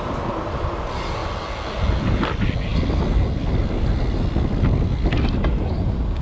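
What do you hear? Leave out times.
Traffic noise of a city street heard from a moving bicycle, with wind rumbling on the microphone.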